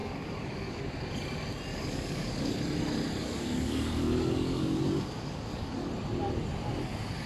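A motor vehicle's engine passing on the road beside the promenade. Its hum swells from about two and a half seconds in and drops away suddenly about five seconds in, over a steady background rumble of traffic and wind.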